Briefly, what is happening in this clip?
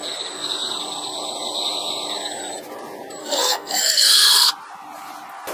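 Cordless drill turning a 10 mm tap into the drilled end of a meat-grinder shaft, cutting threads. The motor whines steadily, with short squeals from the tap in the metal.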